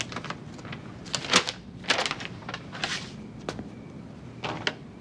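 A folded sheet of paper being handled and unfolded: a few short, soft rustles and crinkles, the loudest about one and a half and three seconds in.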